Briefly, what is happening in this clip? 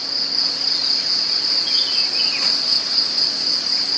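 Steady insect chorus: a high-pitched, rapidly pulsing trill that never lets up. Short falling chirps come through now and then over it.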